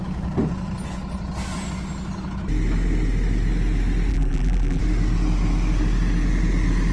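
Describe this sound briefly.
A few short knocks.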